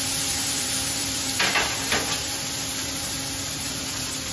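Sirloin steak sizzling steadily as it sears in a hot pan, over a steady background hum. A couple of short metal clacks, about a second and a half to two seconds in.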